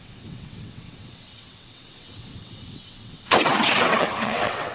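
A single shot from an AR-15 rifle firing 55-grain 5.56 NATO ammunition, about three and a half seconds in, followed by an echo that trails off over about a second and a half.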